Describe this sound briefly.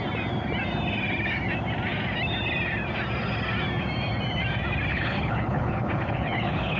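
A large flock of geese on a lake calling all at once: many overlapping short calls blending into a dense, continuous chorus that grows gradually louder.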